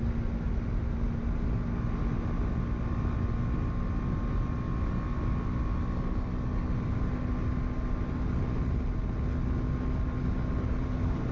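BMW G 310 GS's 313cc single-cylinder engine running at a steady, unchanging pitch while cruising at about 120 km/h, mixed with heavy wind rush on the microphone.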